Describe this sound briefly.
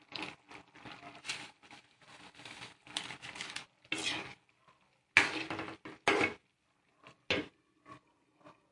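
Metal ladle stirring and scraping through a pot of stew, with clinks against the pot in short, irregular bursts broken by abrupt gaps of silence.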